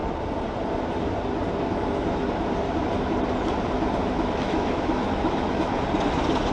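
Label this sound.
diesel locomotive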